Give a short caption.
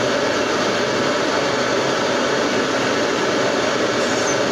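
Gas blowtorch flame burning with a steady hiss while it heats a mild-steel test piece to bright red heat ahead of a water quench.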